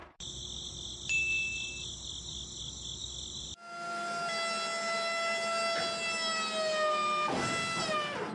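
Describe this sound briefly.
Small motor of a miniature DIY flour mill running steadily, with a couple of single clicks.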